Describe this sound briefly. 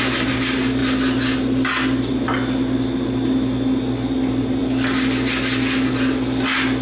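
Kitchen knife cutting pejerrey fillets in half on a cutting board.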